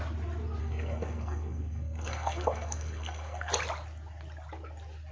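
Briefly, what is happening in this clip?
Floodwater sloshing and splashing as someone wades across a flooded room.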